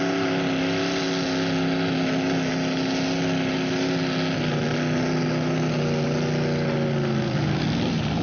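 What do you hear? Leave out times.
Mega truck engine held at high revs while the truck churns through mud.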